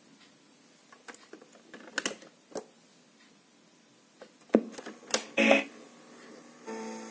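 Clicks and clunks of a Philips AM174 portable cassette player's piano-key controls being worked by hand, the loudest a few sharp clunks about four and a half to five and a half seconds in as a key is pressed down. About six and a half seconds in, a steady hum and tape hiss begin as the deck starts running.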